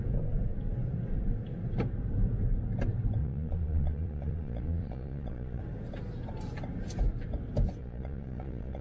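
Car cabin noise at low speed: engine and tyre rumble, with the turn-signal indicator ticking steadily two to three times a second as the car turns. A few sharp knocks come through as well.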